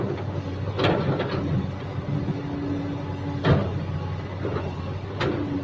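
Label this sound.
excavator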